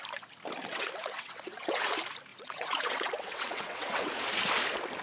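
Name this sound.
footsteps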